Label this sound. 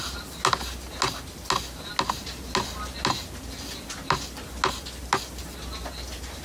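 clicks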